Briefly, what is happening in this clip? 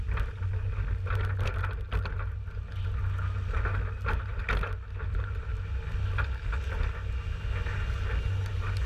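Empty farm trailer being towed along a wet road: a constant low rumble with wind buffeting the camera, and frequent knocks and rattles from the trailer body.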